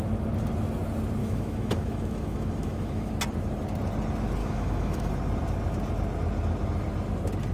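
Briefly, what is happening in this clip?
Semi-truck engine and road noise heard from inside the cab while driving slowly: a steady low hum.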